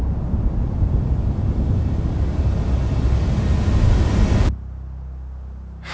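A loud, rough rushing rumble that cuts off abruptly about four and a half seconds in, followed by a steady low hum.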